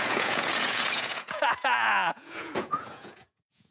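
Wooden Jenga blocks poured out of their boxes, clattering onto a tabletop in a dense rush for about a second and a half. A short vocal exclamation follows, then it goes quiet.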